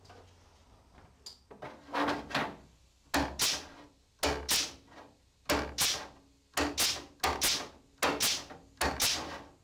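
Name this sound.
flanging tool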